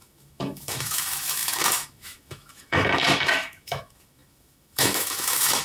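A deck of tarot cards being shuffled by hand, in several short bursts of papery card rustling and flicking.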